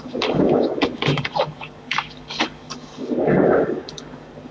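Computer keyboard keystrokes and mouse clicks: scattered sharp taps, several close together in the middle and a few light ticks near the end. Two short, low, muffled sounds come in between them.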